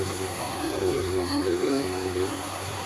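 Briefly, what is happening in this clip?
Airway Sanitizor Mark V canister vacuum running and cleaning carpet with its power nozzle.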